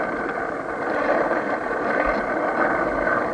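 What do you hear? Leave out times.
Skateboard wheels rolling on rough asphalt as the board is pushed along, a steady rolling noise heard through an action camera's built-in microphone.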